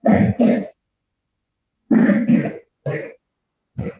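A person coughing and clearing the throat: two quick coughs, a pause of about a second, then three more in close succession. A last short one comes right at the end, with silence between the groups.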